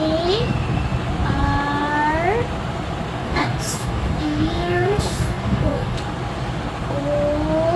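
A person's voice making several drawn-out hums or vowel sounds, each rising in pitch at its end, over a steady low rumble.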